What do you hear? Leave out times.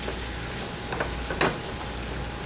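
Ground venison sizzling in a skillet as a silicone spatula stirs it, with scattered scrapes and taps of the spatula against the pan.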